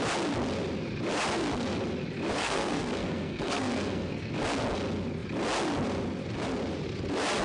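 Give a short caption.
Ducati Streetfighter V4S's 1103 cc V4 engine revved on its stand in quick throttle blips, each a sharp rise and fall in pitch.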